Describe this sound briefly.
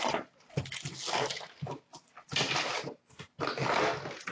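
Hockey card box and packs being handled and torn open: irregular rustling, crinkling and tearing of cardboard and pack wrappers.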